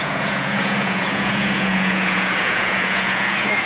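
A car driving past, its road noise swelling to a peak about halfway through and fading again, over a steady low hum.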